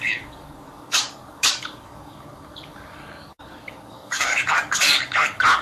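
Blue budgerigar mimicking human speech in its budgie voice, reciting the Turkish tongue-twister "Karga karga gak dedi, çık şu dala bak dedi": a few short syllables in the first two seconds, then a quick run of words in the second half.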